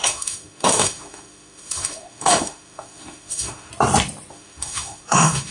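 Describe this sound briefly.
Wooden spatula and metal utensil mixing a bean-sprout and vegetable fritter batter in a stainless steel bowl.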